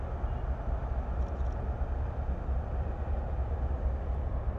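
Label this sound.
diesel train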